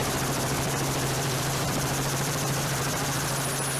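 Helicopter noise heard from aboard the aircraft: a steady drone with a fast, even rotor chop. A thin high whine comes in near the end.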